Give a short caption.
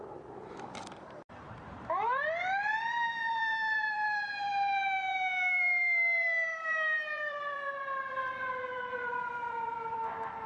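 Fire truck's siren winding up sharply.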